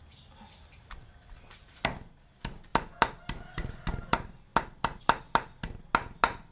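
Meat cleaver chopping raw frog, bones included, on a thick wooden chopping block. A few light taps at first, then steady chops about three to four a second from about one and a half seconds in.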